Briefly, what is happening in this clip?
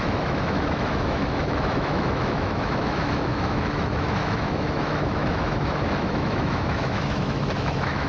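Wind buffeting the microphone on a BMW K1300S ridden at cruising speed, over the steady running of its inline-four engine.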